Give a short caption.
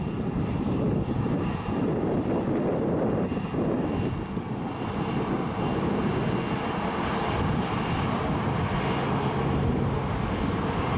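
Aircraft engine noise, a steady loud rumble: first the jet engines of a Boeing 737 airliner on the runway.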